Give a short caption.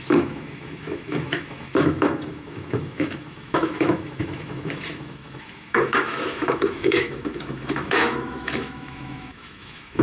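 Hard plastic TrixTrack building blocks and wave-slope track pieces being pressed and snapped together by hand: irregular clicks, taps and knocks.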